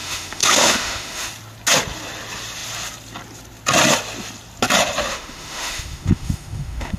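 Steel shovel scraping and scooping through a gravel and cement mix in a metal wheelbarrow and on the ground: about half a dozen short, gritty scrapes at uneven intervals.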